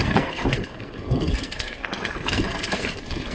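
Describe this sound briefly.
Hardtail mountain bike riding fast down a rough dirt trail: tyres running over soil and stones, with frequent sharp knocks and rattles from the bike over the bumps.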